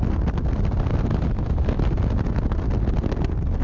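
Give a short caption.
Wind rushing over the microphone of a motorcycle riding at cruising speed, with the bike's engine and road noise under it. The noise is loud and steady.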